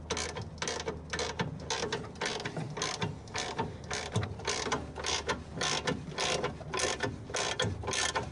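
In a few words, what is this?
ratchet wrench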